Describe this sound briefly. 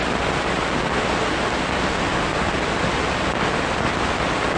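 Steady hiss with scattered clicks and pops, the surface noise of an old film soundtrack with no recorded sound on it.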